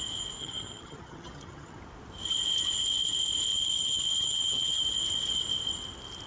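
Steady high ringing tones at several pitches. They fade out soon after the start, come back suddenly about two seconds in, and fade again near the end.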